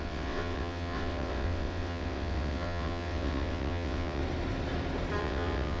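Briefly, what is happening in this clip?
LeeBoy 8515B asphalt paver's diesel engine running steadily, with occasional short knocks over it.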